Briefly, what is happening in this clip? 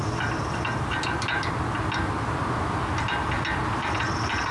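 Scattered metallic clicks and clinks of hand tools and lug nuts being worked at a wheel spacer on a brake rotor hub.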